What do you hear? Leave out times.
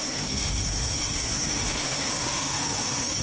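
Tropical forest ambience: a steady, pulsing, high insect chorus.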